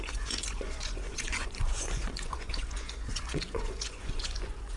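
Close-miked eating by hand: chewing and mouth smacks, with fingers mixing rice and egg omelette curry on steel plates, as irregular clicks, loudest about half a second in.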